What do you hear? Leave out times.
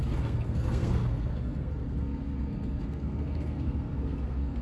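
Volvo B11RT coach's 11-litre six-cylinder diesel and drivetrain heard from inside the passenger cabin: a steady low drone with a faint whine that drifts in pitch.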